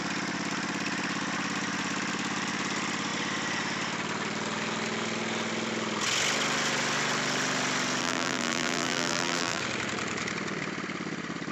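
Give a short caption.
Riding lawn mower engine running hard, its pitch rising and falling as the mower churns through flood water and mud, with a hiss of splashing water.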